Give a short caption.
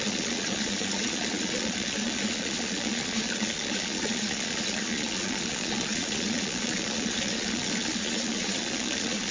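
Steady, unchanging rushing noise with a low hum underneath; no separate paper-folding sounds stand out.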